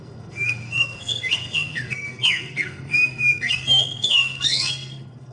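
Oriental magpie-robin (kacer) singing a quick run of loud, clear whistled notes that slide up and down, starting just under half a second in and stopping about a second before the end.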